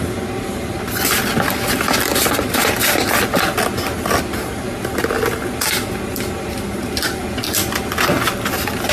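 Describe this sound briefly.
Cardboard snack box and its paper tab handled by hand.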